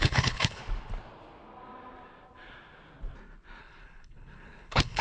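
Airsoft rifle firing a quick burst of about six shots, then a short burst of three shots near the end, with rustling movement in between.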